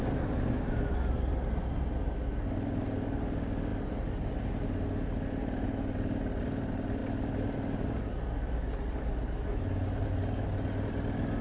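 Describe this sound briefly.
Aprilia Tuareg 660's parallel-twin engine running steadily under way.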